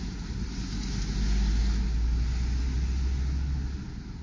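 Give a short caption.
Road traffic passing: tyre hiss and engine noise from cars going by.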